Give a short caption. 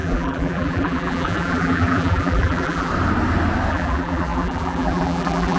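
Road traffic on a city street.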